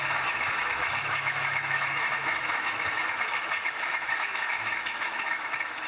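Audience clapping steadily, dense and continuous, easing off a little near the end.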